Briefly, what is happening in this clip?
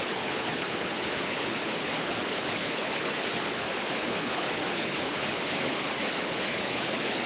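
Steady rushing of flowing river water, an even hiss that holds constant throughout.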